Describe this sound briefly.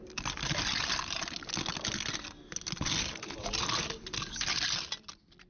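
Hands rummaging through a pile of small plastic action figures and accessories.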